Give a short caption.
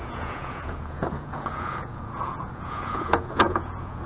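Push lawn mower being moved over the ground, its wheels and deck scraping and rattling.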